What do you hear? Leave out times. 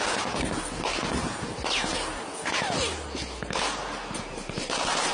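Gunfire: about seven sharp single shots at irregular intervals, each with a short echoing tail.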